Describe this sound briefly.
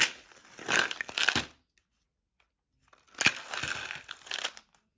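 Plastic Lucozade bottle packed with small mint sweets being flipped over and over, the sweets rattling inside as it spins and the bottle knocking down onto a table.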